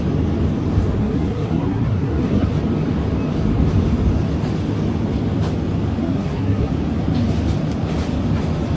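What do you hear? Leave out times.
Steady low hum and rumble of supermarket background noise, with a few faint clicks.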